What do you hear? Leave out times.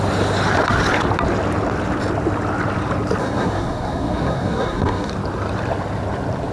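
Seawater lapping and sloshing against a concrete seawall and the blocks at its foot: a steady wash that swells and eases.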